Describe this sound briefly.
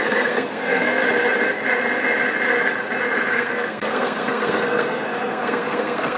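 Band saw cutting curves through wooden boards: the blade hisses and rasps in the wood over the saw's running motor. The cutting sound thins out briefly a few times as one cut ends and the next begins.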